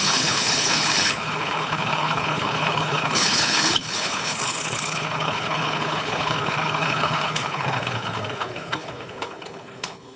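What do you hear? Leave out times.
Milling machine spindle running steadily while a twist drill bores through a steel plate in about six separate pecks, each a burst of high scraping cutting noise.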